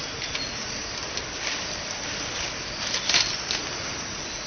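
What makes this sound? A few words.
rustling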